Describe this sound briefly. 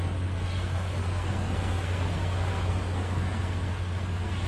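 Sea surf washing steadily against the rocks of a jetty, with wind on the microphone.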